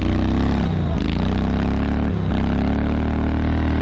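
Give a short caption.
Garden tractor's small engine running under load as it is driven over a snowy trail, its pitch rising and falling again and again with the throttle, amid frequent rattles and knocks from the tractor's body over the bumps.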